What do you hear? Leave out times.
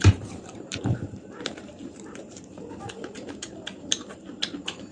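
Close-up eating sounds of a person eating chicken drumstick and rice by hand: irregular chewing and mouth clicks throughout.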